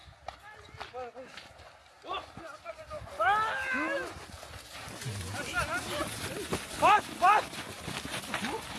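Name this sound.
shouting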